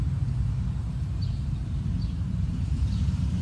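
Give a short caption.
Steady low rumble of breath buffeting the microphone as a smouldering tinder bundle is blown on to coax the ember into flame, with a few faint high ticks.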